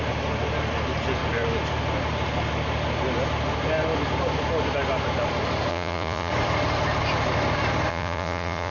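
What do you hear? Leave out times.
Vehicle engine idling: a steady low drone.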